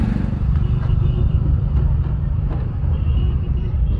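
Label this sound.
road traffic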